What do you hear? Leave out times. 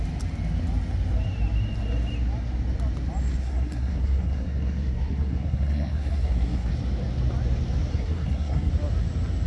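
Roadside ambience: a steady low rumble of vehicle engines and passing road traffic.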